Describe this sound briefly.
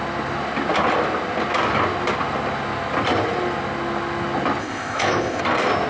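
Komatsu PC130 hydraulic excavator's diesel engine running steadily, with repeated sharp clanks and knocks in irregular clusters as its steel bucket digs into rocky soil.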